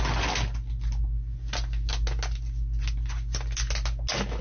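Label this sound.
plastic packaging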